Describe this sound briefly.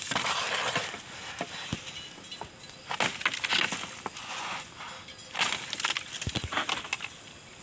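Dry bamboo leaves and twigs rustling and snapping as someone pushes through a bamboo clump, with a scattering of sharp, irregular cracks.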